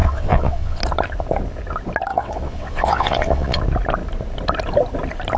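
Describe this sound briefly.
Water sloshing and gurgling around an action camera dipped underwater, with many sharp knocks and clicks against its housing.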